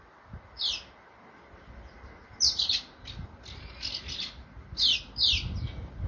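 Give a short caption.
Swallows calling around their nest: short, sharp chirps that drop in pitch, in several quick clusters, with a low rumble underneath.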